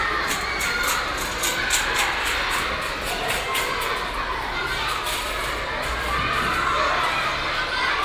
paris, rue des vertus, elementary school
a small, old school on midday while a break. kids enjoy their free time on the school's playground
international cityscapes - sociale ambiences and topographic field recordings